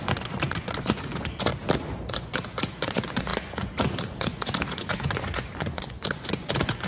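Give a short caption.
Dancers' shoes tapping and stamping on a wooden stage floor in a rapid, continuous run of taps and thuds.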